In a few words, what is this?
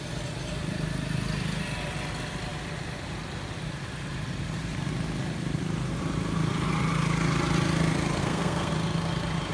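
vehicle engine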